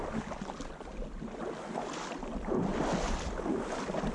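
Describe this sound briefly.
Wading through a shallow stream.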